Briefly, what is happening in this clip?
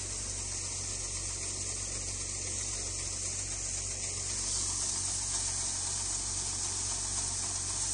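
Tractor engine and the tractor-driven threshing machine it powers, running steadily at a constant speed.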